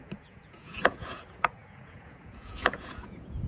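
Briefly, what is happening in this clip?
Kitchen knife cutting vegetables on a wooden cutting board.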